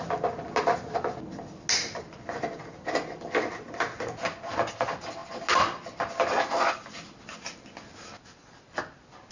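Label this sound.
chainsaw cover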